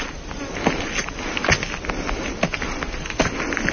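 Footsteps climbing stone steps through dry grass, irregular steps landing about once or twice a second, the loudest a little before the middle. Over them runs a steady high-pitched insect drone.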